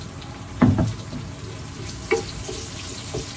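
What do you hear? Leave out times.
Chopped onion sizzling in hot oil in a frying pan.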